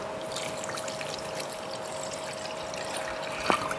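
Water poured from a measuring jug onto granulated sugar in a non-stick pot: a faint, steady trickling pour. A single light knock near the end.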